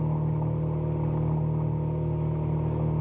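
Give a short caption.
Outboard motor running steadily at speed, pushing an aluminium fishing boat across open water, with an even drone that holds one pitch.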